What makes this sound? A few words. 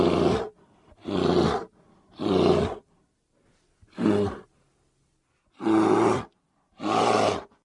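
animal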